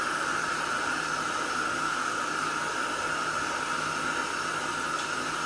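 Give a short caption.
Steady hiss of background noise.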